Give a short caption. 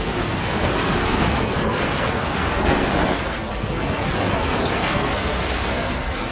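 Ocean surf washing in and breaking against a seawall: a steady rush of waves that swells and eases.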